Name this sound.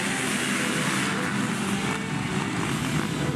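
motorcycle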